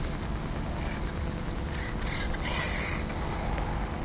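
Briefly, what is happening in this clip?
1/8-scale electric brushless RC truggy driving on asphalt.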